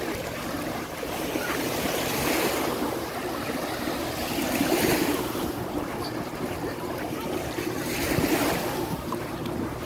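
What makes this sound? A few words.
sea waves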